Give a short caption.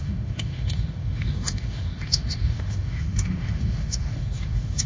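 Macaque chewing corn kernels off the cob.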